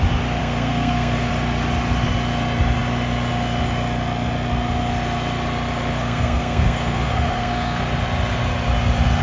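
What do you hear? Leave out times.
A small portable gasoline generator running steadily and powering electric animal clippers.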